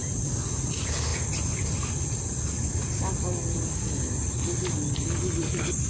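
Insects shrilling steadily in a continuous high-pitched drone, over a low rumble of wind, with a few faint clicks.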